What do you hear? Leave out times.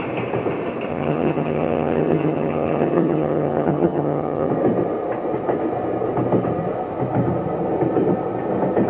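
A train running with a steady rumble, its horn sounding two long chord blasts.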